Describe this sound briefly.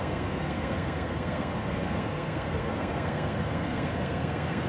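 Steady, loud rumble of running engines and machinery, unbroken throughout, with faint constant hum tones riding on it.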